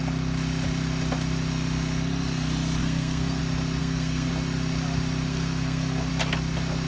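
Engine of a hydraulic rescue-tool power unit running steadily to feed the spreaders, its pitch lifting slightly for a moment about two and a half seconds in.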